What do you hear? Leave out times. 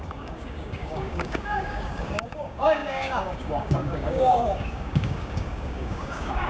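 Players and onlookers shouting across an outdoor football pitch in short calls, over a steady low rumble, with a few sharp knocks.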